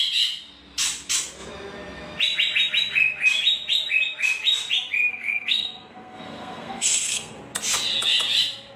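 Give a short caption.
White-rumped shama and greater green leafbird giving kretekan: harsh, rapid rattling calls in repeated trains of fast clicking notes, mixed with short whistled phrases.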